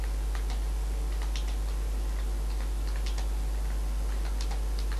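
Computer keyboard keys clicking in short, irregular strokes as a message is typed, over a steady low electrical hum.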